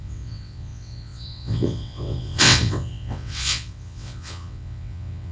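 Flush cutters snipping glued wooden toothpicks off flush with a pine drawer side. There is a sharp snap nearly two and a half seconds in, a second crack about a second later and a fainter one after it, over a low steady hum.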